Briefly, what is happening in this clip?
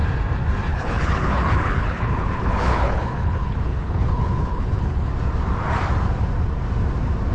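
DAF XF truck driving along a road: a steady low rumble of engine and road noise, with several other vehicles going past, each a brief whoosh.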